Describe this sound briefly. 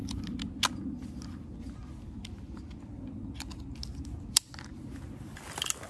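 Plastic strap buckles and nylon webbing being handled and fastened: a string of scattered sharp clicks.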